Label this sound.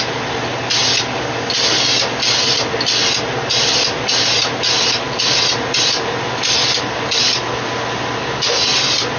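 spray can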